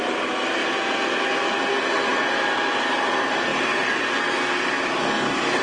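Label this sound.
vacuum cleaner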